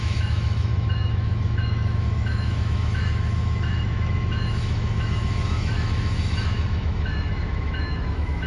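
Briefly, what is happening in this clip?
A train going by.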